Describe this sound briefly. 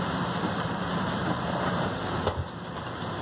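Diesel engine of a LiuGong 950E 50-ton hydraulic excavator running steadily at working speed while it digs and loads.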